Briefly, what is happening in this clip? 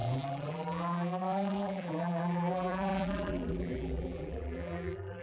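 Time-attack race car's engine under hard acceleration.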